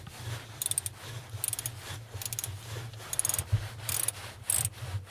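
Ratchet wrench with a 14 mm socket being worked back and forth on the engine's idler bearing bolt, giving short bursts of rapid clicks a little more than once a second.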